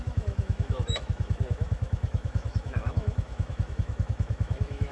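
Small single-cylinder motorcycle engine idling with a steady, even putt-putt of about ten beats a second.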